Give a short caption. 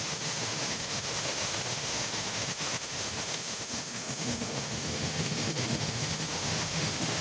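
Steady rain falling, with rolling thunder rumbling low underneath it throughout.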